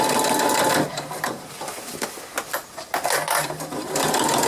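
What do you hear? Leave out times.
Domestic electric sewing machine stitching a seam: a fast, even run of needle strokes over a steady motor whine.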